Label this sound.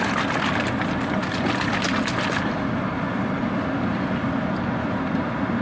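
plastic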